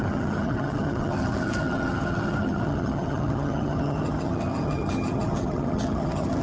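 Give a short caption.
Electric commuter train running through a tunnel, heard from the front of the train just behind the driver's cab: a steady rumble of wheels on rail.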